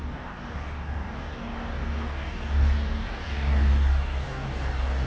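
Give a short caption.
Road traffic on the street beside the promenade: several cars pass one after another, each a rush of tyre and engine noise that swells and fades, over a steady low rumble.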